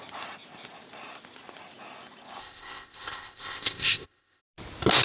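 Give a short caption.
Pliers and small metal valve parts handled on a workbench: light scraping and small clicks.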